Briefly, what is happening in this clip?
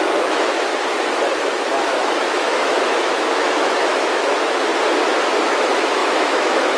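Steady FM radio static: the hiss of a handheld VHF receiver with no signal on the ISS downlink frequency.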